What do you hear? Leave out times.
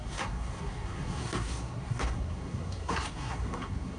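Scattered light knocks and taps, about ten of them at irregular spacing, as packaged groceries (plastic milk packs, cartons and cans) are handled and set down on a tiled floor, over a low steady hum.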